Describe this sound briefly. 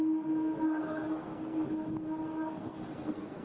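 Hong Kong double-decker tram running on its rails, heard from the top deck: a steady rumble and rattle of wheels and car body.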